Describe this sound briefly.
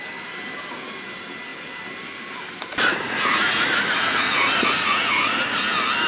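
Electric motor and gearbox of a 1/6-scale RC Jeep whining as it crawls, with a steady high tone.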